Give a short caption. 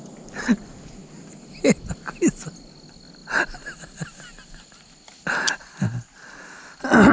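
Shotgun shots fired at a dove in flight: one loud close shot echoing away.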